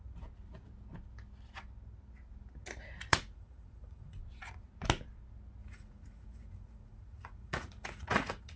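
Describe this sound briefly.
A deck of tarot cards being shuffled by hand: irregular flicks, taps and clusters of crisp card rustling.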